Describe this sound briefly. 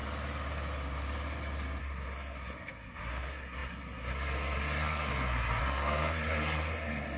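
Tractor engine running, its pitch rising and falling with the throttle.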